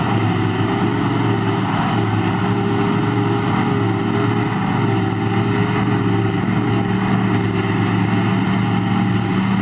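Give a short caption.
John Deere 7750i self-propelled forage harvester chopping grass and blowing it into a trailer, with the tractor pulling the trailer alongside. The machinery runs as a steady, loud drone.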